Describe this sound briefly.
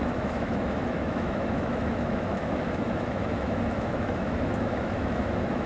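Steady road and wind noise inside the cabin of a Mercedes-Benz O-500RSDD double-decker coach cruising on the highway.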